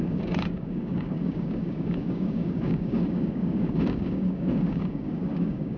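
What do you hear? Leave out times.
2019 Ford F-250's 6.2-litre gas V8 running steadily as the truck pushes snow with a Boss DXT V-plow.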